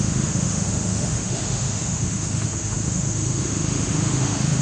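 Steady outdoor background noise: a low rumble with a hiss above it, unbroken throughout.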